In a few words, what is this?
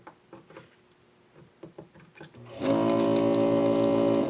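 desoldering pump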